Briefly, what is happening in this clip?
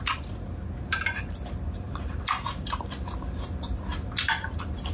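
Close-up eating sounds: chewing and crunching fresh lettuce leaves and dry instant noodles.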